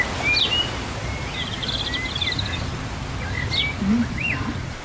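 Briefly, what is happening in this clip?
Bird chirps and whistles in an added soundtrack.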